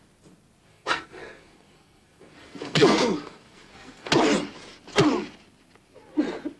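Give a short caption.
A man being beaten, gasping and groaning in pain with sudden thuds of blows.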